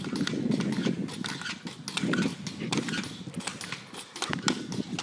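Two pogo sticks bouncing on an asphalt street, their tips striking the road in a fast, uneven run of knocks, several a second, as the two jumpers' bounces fall in and out of step.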